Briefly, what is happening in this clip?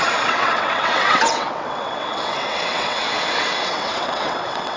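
Traxxas Summit RC truck's electric motor and geartrain whining in two throttle bursts as it crawls up a dirt mound, the pitch rising and falling. A quieter, steadier whine follows.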